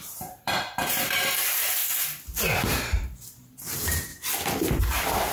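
Clinking and scraping of metal as a car's front wheel is worked off its hub and moved aside, with a sharp click at the start and a few dull thumps partway through.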